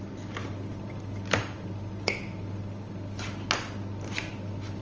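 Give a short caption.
Playing cards handled in the hands: irregular light clicks and snaps as cards are pushed off a small packet, turned over and exchanged.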